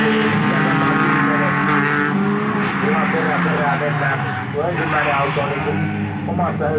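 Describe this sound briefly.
A pack of folkrace cars racing on the circuit, several engines revving up and down and shifting over one another.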